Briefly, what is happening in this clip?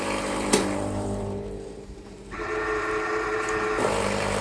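Krups EA8200 bean-to-cup espresso machine making a coffee.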